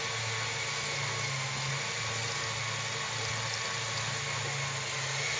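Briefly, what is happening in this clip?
Lego Technic motors and conveyor belts of a ball-handling machine running with a steady whir and a few clicks.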